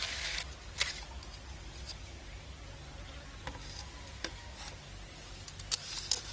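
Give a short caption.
A stainless steel basin handled on a stone tabletop: scattered small clicks, taps and short scrapes of metal on stone as it is tilted and turned upside down, over a steady low hum.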